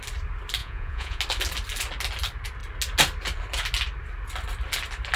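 Foil card-pack wrapper crinkling and crackling as it is torn open, in irregular crisp clicks, with one sharper snap about two and a half seconds in.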